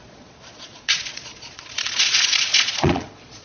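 A shaker of coarse grill seasoning is shaken over a raw steak, the granules rattling out in a crackly hiss for about two seconds. It ends with a soft knock as the jar is set down.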